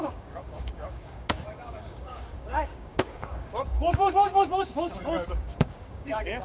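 Volleyball being struck by hand during a beach volleyball rally: single sharp hits every second or two. Between the hits, voices shout short, drawn-out calls.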